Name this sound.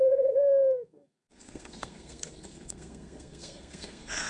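dove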